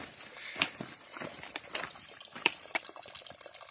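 Water from a small spring pipe trickling into a shallow rocky pool, a steady splashing hiss, with irregular footsteps clicking and crunching over loose stones.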